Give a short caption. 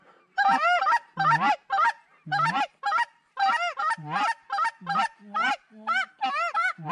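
Geese honking.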